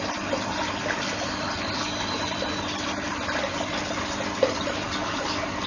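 Aquarium water running and splashing steadily, with a low steady hum under it and a single faint click about four seconds in.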